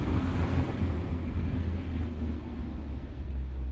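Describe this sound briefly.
DB Class 612 diesel multiple unit running past under power: a steady low drone from its underfloor diesel engines.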